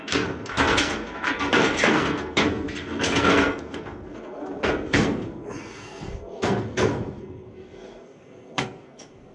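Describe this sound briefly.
Boiler's front access door being fitted back on.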